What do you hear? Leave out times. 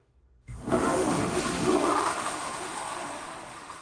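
Commercial wall-hung toilet with a flushometer valve flushing.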